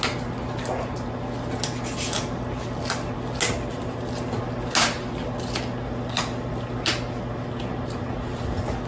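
Belgian Malinois gnawing a chew bone: irregular sharp clicks and cracks of teeth on bone, about ten in all, the loudest about four and a half seconds in.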